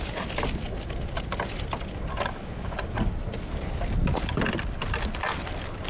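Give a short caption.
Footsteps crunching in snow, an irregular series of sharp crackles, with wind rumbling low on the microphone.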